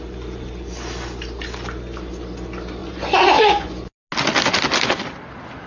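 A toddler's loud, brief squealing laugh about three seconds in. After a short break, a rapid run of sharp clicks or rattles lasts about a second.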